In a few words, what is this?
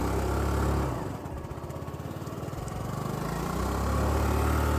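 scooter engine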